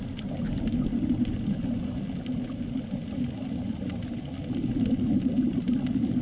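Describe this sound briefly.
Muffled underwater rumble picked up through a camera's waterproof housing, rising and falling unevenly.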